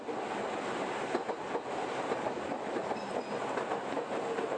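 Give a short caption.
Toyohashi Railway 1800-series electric train running between stations, heard from on board.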